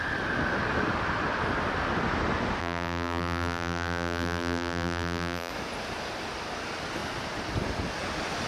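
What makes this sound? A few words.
emergency siren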